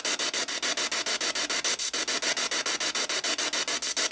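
Spirit box sweeping through radio stations, played through a small JBL portable speaker: hissing static chopped into rapid, even pulses about ten times a second.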